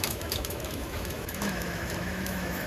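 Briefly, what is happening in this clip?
Squid crackling and popping on a charcoal grill over steady outdoor market bustle.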